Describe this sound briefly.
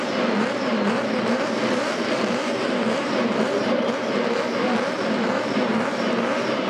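McLaren Honda MP4/4's 1.5-litre turbocharged Honda V6 running while the car stands still, a steady loud engine note whose pitch wavers slightly.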